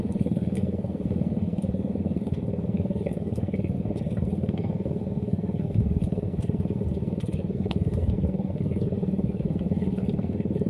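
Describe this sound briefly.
Small boat engine running steadily at low revs, with faint water sounds around the hull.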